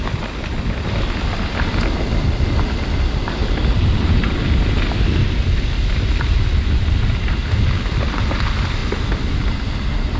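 Wind buffeting the microphone over the steady rumble of a mountain bike riding over rough ground, with scattered clicks and rattles.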